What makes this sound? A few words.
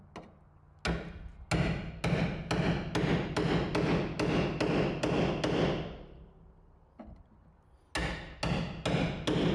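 hammer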